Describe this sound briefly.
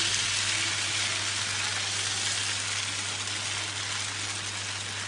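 Dosa batter sizzling on a hot cast-iron tawa while a ladle spreads it in circles, over a steady low hum.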